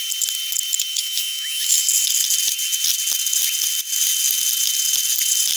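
Tap water running into a sink while dishes and glasses are washed by hand and set in a stainless steel dish rack, with frequent sharp clinks of ceramic and glass over the steady hiss of the water. The sound is thin, with no low end, and cuts off abruptly just before the end.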